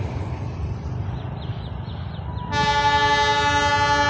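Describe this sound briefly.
Sri Lanka Railways diesel locomotive approaching, its running rumble growing slowly louder.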